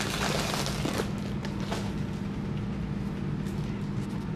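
Plastic snack packaging crinkling in the hands for about the first second, then fainter rustling and a few small clicks over a low steady hum.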